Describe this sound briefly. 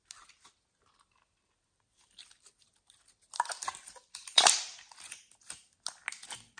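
Clear purple jelly slime squelching and popping with sticky clicks as fingers pull it out of a plastic container and stretch it. The sounds come in bouts.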